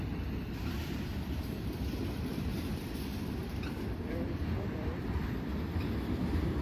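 Freight train cars rolling past below, a steady low rumble of steel wheels on the rails.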